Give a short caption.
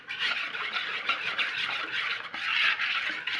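A utensil stirring and scraping a wet cocoa mixture in a plastic mixing bowl by hand: a continuous, fast scraping with a few brief pauses.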